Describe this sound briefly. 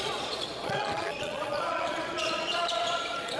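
Basketball game sound in a large sports hall: a ball bouncing on the court, with voices calling out over it.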